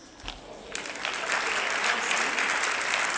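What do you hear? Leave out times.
Table tennis rally.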